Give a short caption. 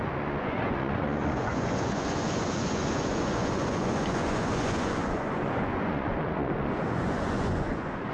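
Whitewater rapids rushing steadily around a kayak, with wind noise on the microphone.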